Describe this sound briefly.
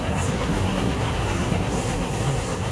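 A machine motor running steadily.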